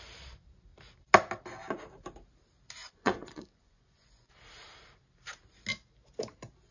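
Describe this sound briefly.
Objects being set down and arranged on a desk: a series of knocks and clacks.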